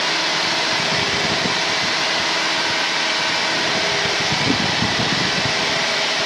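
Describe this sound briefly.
Engine and propeller noise of a 1978 Cessna 172N Skyhawk in cruise, its four-cylinder Lycoming running at a steady power, heard through the headset intercom line as a constant drone with hiss.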